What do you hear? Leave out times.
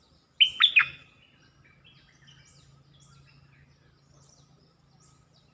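Bulbuls calling in bursts of quick, bubbly chattering phrases, separated by silent gaps.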